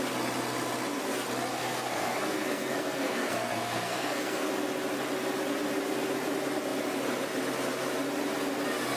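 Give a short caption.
Harvester engine running steadily.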